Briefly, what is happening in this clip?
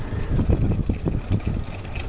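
A motorcycle engine running steadily.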